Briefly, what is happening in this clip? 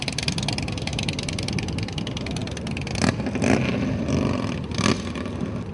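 Motorcycle engine revving and running, its pitch rising and falling through the gears.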